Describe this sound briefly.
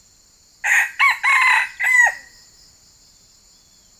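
Red junglefowl rooster crowing.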